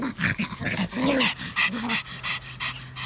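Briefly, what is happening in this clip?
Pomeranians panting as they play.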